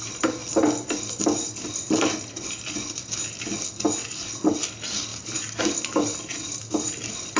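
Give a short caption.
Spatula scraping and tapping against a steel pan in quick, irregular strokes as onions and whole spices are stirred in hot oil, over a steady sizzle.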